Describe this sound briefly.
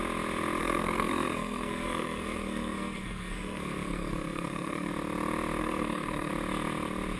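ATV engine running under throttle, its pitch rising and falling as the throttle is opened and eased off, dropping briefly several times.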